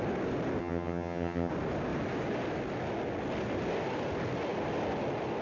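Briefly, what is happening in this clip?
Car engine note inside the cabin, rising slightly as the car accelerates.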